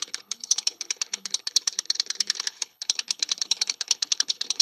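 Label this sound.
toy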